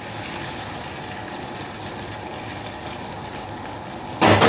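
Liquid cream poured into a hot sauté pan around a browned chicken thigh and shallots, with the pan simmering with a faint, steady hiss. A short, much louder sound comes near the end.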